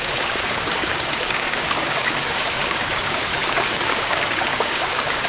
studenice, slovenia - at the concreet barrier
Poljčane, Slovenia, 27 July 2014